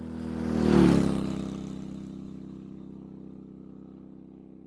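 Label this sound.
vehicle engine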